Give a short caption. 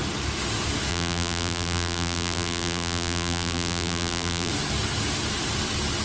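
Steady hiss and low hum of stovetop stir-frying: potato strips, carrots and meat cooking in a nonstick pan.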